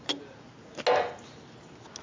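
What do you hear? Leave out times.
Sharp clicks and snaps of a utility knife cutting through the insulation of a heavy red battery cable.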